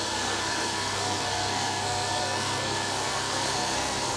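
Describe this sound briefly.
Stone-cutting CNC machine running, its spindle whining steadily through the hiss of coolant water spraying onto a stone worktop as it cuts a recessed drainer.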